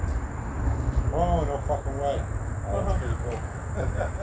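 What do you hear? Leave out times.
A steady, high-pitched insect trill that runs on without a break.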